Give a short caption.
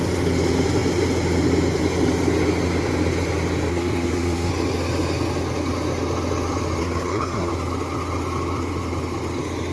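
Farm engines running steadily with a constant low hum: a rice combine harvester working through the wet, muddy field, together with a small engine-driven water pump that is draining water from the field.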